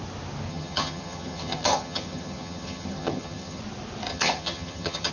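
Computer keyboard keys pressed one at a time, about eight faint separate clicks, as a BIOS menu is stepped through.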